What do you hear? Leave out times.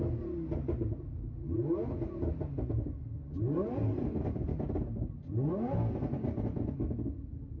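Lamborghini Huracán's V10 engine revved hard again and again while standing still, each blip of the throttle rising sharply and falling back.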